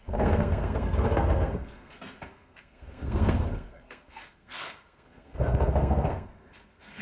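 Shimpo Whisper-T pottery wheel being shoved across wooden floorboards in three pushes, each a low scraping rumble, the first and longest lasting nearly two seconds, with lighter scuffs in between.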